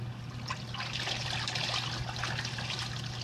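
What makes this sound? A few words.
washing machine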